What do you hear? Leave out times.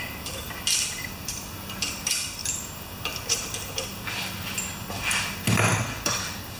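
Scattered light metallic clicks and clinks of hand work on a small Briggs & Stratton lawnmower engine being stripped.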